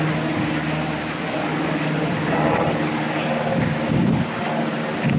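Outdoor background noise: a steady low hum under an even hiss, with a few soft low sounds about halfway through and near the end.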